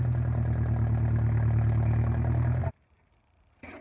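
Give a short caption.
Massey 50 tractor engine running steadily.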